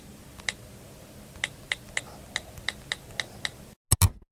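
Short, sharp ticks at irregular intervals, at times several a second, over a faint hiss. About four seconds in, the sound cuts out and two loud clicks follow.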